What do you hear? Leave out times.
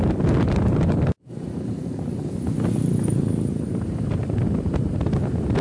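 Wind buffeting the microphone of a moving motor scooter, with the ride's road and engine noise underneath.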